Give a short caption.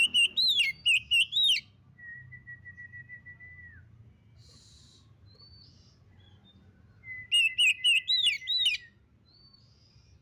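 Oriental magpie-robin singing.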